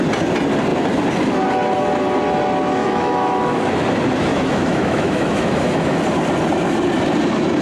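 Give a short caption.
Freight train cars rolling past at speed: a steady rumble with the clickety-clack of wheels over the rail joints.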